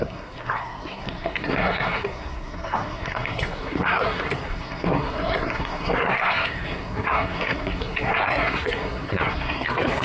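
Kayak paddle strokes in calm water, the paddle blades dipping and splashing irregularly about once a second beside an inflatable kayak (Decathlon Itiwit X100).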